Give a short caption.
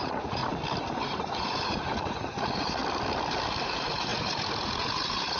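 Kubota farm tractor's diesel engine running under load as its front dozer blade pushes soil.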